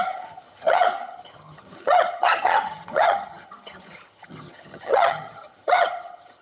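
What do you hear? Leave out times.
Schnauzers barking during play: short, sharp barks coming in clusters of two or three, about fifteen in all.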